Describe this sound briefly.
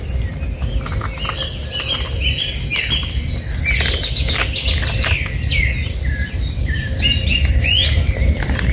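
Several songbirds chirping and trilling, many short calls overlapping, over a faint steady low rumble of outdoor noise. A few light clicks stand out now and then.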